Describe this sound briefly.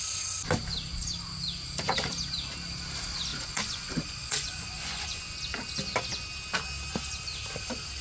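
Dry bamboo poles and branches being snapped and broken by hand.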